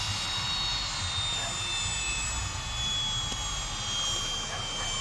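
Fokker 100 jet airliner's twin rear-mounted Rolls-Royce Tay turbofans running as it rolls past along the runway: a steady low rumble under a high whine that slowly falls in pitch as the aircraft passes and moves away.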